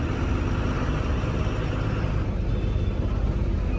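Truck engine running and road noise heard from inside the cab while driving, a steady low rumble.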